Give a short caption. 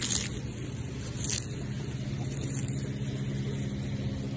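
A sulcata tortoise biting into curly kale.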